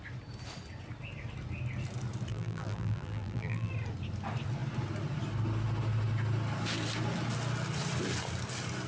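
A steady low engine hum that grows louder to a peak about six seconds in and then eases, like a motor vehicle going by. Several short high chirps in the first four seconds and a spell of sharp clicks in the last three seconds.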